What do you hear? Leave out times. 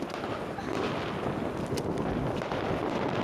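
New Year's fireworks.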